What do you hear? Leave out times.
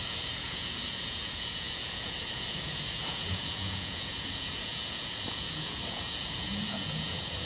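Steady high-pitched insect drone in the woodland.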